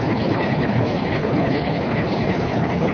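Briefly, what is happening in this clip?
Outdoor ambience.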